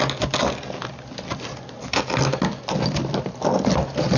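Hand tool chipping and scraping at wall tile and thinset mortar on a foam shower wall board, in irregular sharp clicks and scrapes, the loudest knocks about two and a half seconds and four seconds in.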